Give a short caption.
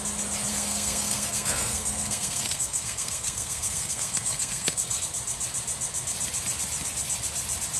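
Insects chirring: a steady high-pitched buzz with a fast, even pulse.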